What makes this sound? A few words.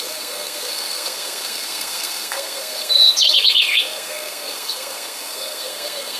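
bird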